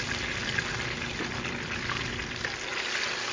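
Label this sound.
deep frying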